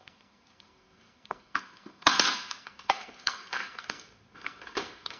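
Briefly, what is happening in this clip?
Hard plastic model car cracking, snapping and crunching under the soles of Timberland boots as they stomp and grind on it, in clusters of sharp crackles.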